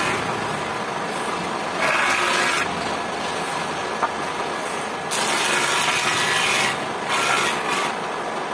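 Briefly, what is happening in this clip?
Belt-driven wood jointer running with a steady hum while a board is fed over its cutter head.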